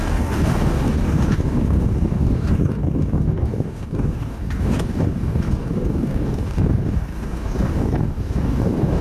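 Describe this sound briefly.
Vehicle driving along an unpaved dirt road, heard from inside the cab: a steady low rumble of engine and tyres on the rough surface, with occasional knocks and rattles over bumps.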